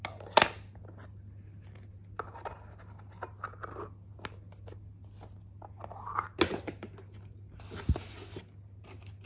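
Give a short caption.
Plastic stacking cups being handled, nested and stacked, with a panda-head topper set on them: irregular sharp plastic clicks and short scrapes, over a steady low hum.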